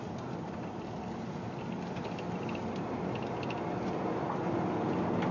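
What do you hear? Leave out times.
Road and engine noise inside a moving car's cabin.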